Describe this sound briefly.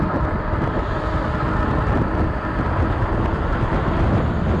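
Riding noise from an Engwe Engine Pro e-bike in motion: steady wind rumble on the microphone and tyre noise, with a faint steady hum.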